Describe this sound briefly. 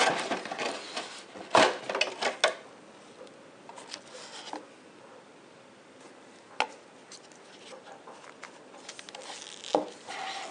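Clear plastic wrapping crinkling and rustling in the hands, with scattered clicks and knocks from handling a plastic action figure close to the microphone. The sounds come in short clusters.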